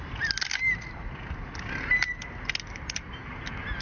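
Cooked crayfish shell cracking and crunching as it is torn apart by hand: a series of sharp, brittle cracks in two clusters, about half a second in and again around the third second.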